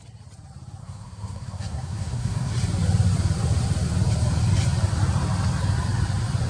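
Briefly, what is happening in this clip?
Steady low rumble of outdoor background noise.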